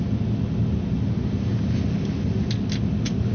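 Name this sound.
rifle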